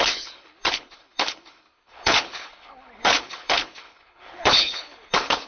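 Handgun shots fired during a practical shooting stage: about nine shots, irregularly spaced, with some in quick pairs. A short metallic ring follows a couple of them, like steel targets being hit.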